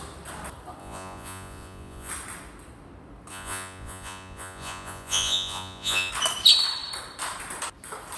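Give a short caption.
Table tennis rally: the ball clicking off rackets and the table, with sneakers squeaking on the wooden floor.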